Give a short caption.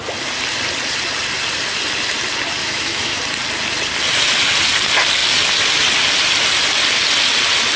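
Chicken legs frying in oil in a wok over a wood fire.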